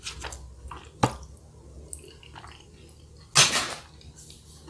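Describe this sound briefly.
Close-miked chewing of a mouthful of cheesy baked pasta, with sharp clicks and scrapes of a fork against its foil tray.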